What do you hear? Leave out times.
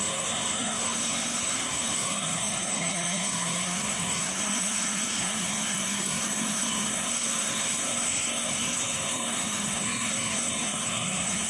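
Bell 206B-3 JetRanger III helicopters' Allison 250 turboshaft engines running on the ground at start-up, rotors turning slowly. A steady loud rush with a high turbine whine that climbs slowly in pitch as the engines spool up.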